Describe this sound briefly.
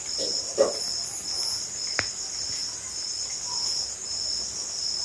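Crickets chirping faintly and steadily: a high pulsing trill repeating evenly over a continuous high hum, with a few faint clicks here and there.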